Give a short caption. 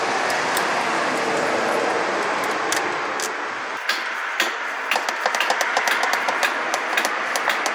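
Automatic transmission fluid pouring steadily from the valve body into a drain pan as the transmission filter is pulled off, the release the mechanic warns of when the fluid is warm.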